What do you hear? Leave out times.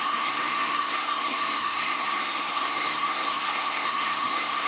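Handheld hair dryer blowing steadily, with a steady whine over the rush of air, drying fresh paint on a plastic model car body.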